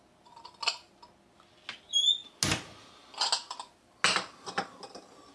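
A ceramic cup and saucer handled and set down on a wooden cutting board: a series of separate knocks and clicks. One short ringing clink comes about one and a half seconds in, and the loudest knock follows just after it.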